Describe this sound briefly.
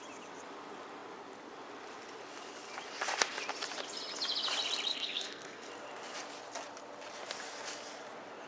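Steady outdoor garden ambience with insects.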